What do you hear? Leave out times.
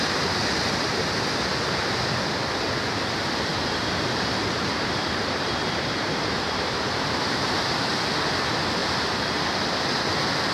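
The Saptakoshi River in flood, rushing and churning past the Koshi Barrage: a loud, steady rush of turbulent floodwater.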